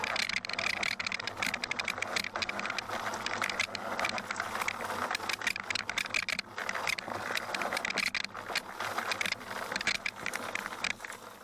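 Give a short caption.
Electric dirt bike riding over a rocky trail: a loud, continuous mix of tyre and chassis noise with dense, rapid knocks and rattles, heard close up from a camera mounted on the rear fender.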